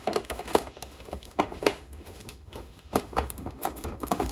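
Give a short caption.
Small screwdriver turning out screws through plastic retaining washers in a cardboard box: a run of light clicks, taps and scrapes.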